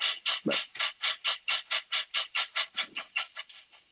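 Model steam locomotive's onboard sound system chuffing rapidly and evenly, about six or seven chuffs a second, fading away near the end as the engine coasts on high momentum with the throttle turned down.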